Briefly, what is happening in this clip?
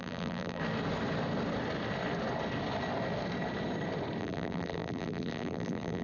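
Mil Mi-24V Hind E attack helicopter flying low and close. Its main rotor and twin turboshaft engines give a loud, steady rotor noise with a thin, steady high turbine whine on top.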